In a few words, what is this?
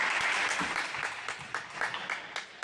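clapping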